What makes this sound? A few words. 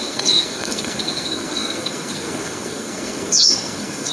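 water, songbird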